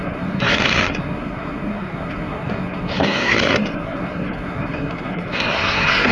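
Drill-driver tightening radiator screws in three short bursts, the last the longest, its clutch ratcheting as it reaches the torque setting.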